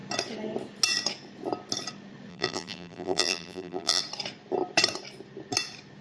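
Two metal serving spoons clinking against each other and the bowl while tossing a chickpea salad. The clinks are sharp and irregular, about one or two a second, with the soft shuffle of the salad between them.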